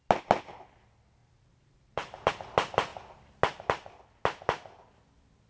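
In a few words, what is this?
pistol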